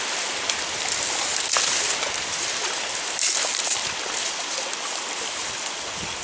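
Cattail stalks being pulled apart and peeled by hand: rustling with a few sharp snaps, over a steady hiss.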